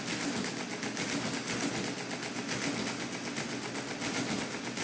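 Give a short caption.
Friden Model S10 electromechanical calculator running an automatic division: its motor-driven mechanism makes a rapid, even clatter as the carriage shifts.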